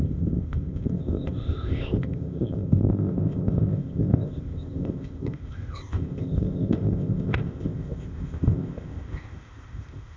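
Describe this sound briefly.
Wind buffeting the microphone.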